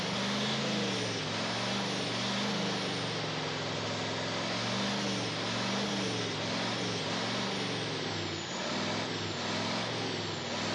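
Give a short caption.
Turbocharged multi-cylinder V engine of a modified pulling tractor revving up and down repeatedly while standing still, loud throughout.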